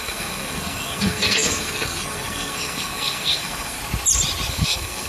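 Small birds chirping in short, scattered calls over quiet outdoor background, with a couple of brief, louder, sharper sounds about a second and a half and four seconds in.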